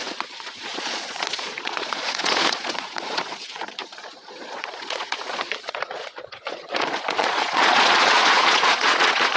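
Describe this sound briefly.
Composted livestock manure pouring out of a plastic sack onto tilled soil: a continuous gritty rustle with crinkling of the sack.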